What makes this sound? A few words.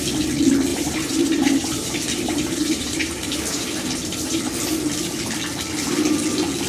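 water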